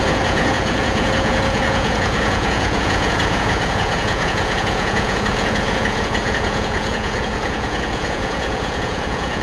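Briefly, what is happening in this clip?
Diesel locomotive engine idling steadily.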